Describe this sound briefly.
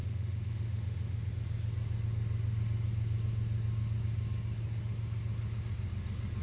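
CSX diesel-electric freight locomotives pulling out of the yard under power, their engines a loud, steady low drone.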